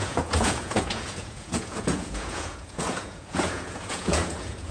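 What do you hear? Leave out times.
Footsteps on the rock and rubble floor of a mine tunnel.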